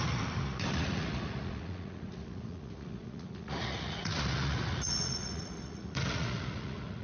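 A basketball bouncing on a hardwood gym floor: four separate thuds, each with a hall-like echo, two near the start and two more about four and six seconds in.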